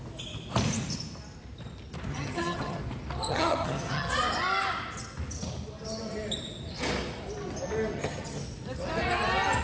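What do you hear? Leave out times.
Basketball being dribbled and bouncing on a wooden gym floor, with sharp repeated thuds, short high sneaker squeaks and indistinct voices calling.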